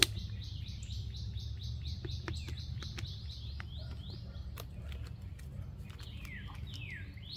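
A songbird calling steadily: a rapid string of short, high, down-slurred notes, several a second, with a few sharp clicks, the loudest just after the start.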